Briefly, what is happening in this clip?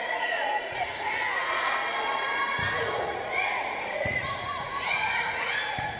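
Volleyball rally on a gym floor: the ball thumping off players' hands and arms, with sneakers squeaking on the hardwood. Spectators and players talk and shout throughout.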